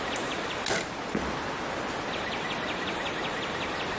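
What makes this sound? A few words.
compound bow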